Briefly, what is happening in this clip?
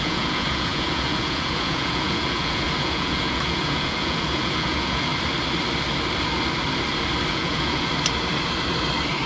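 Gas furnace's induced-draft motor starting and running steadily, with the pressure switch bypassed by a jumper wire during testing of a switch stuck closed.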